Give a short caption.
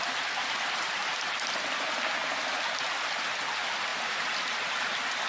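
Steady rain: an even hiss with scattered faint ticks of drops.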